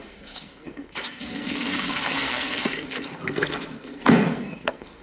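Tap water running steadily into a stainless steel lab sink for about two seconds, starting about a second in. A brief, louder sound follows about four seconds in.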